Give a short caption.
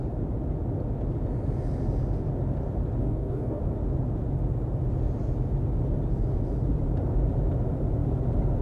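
Steady low rumble of a car's engine and tyres on the road, heard from inside the cabin while driving, slowly growing louder.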